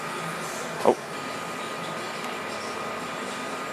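Steady mechanical background hum with a faint constant tone, broken once about a second in by a short pitched sound.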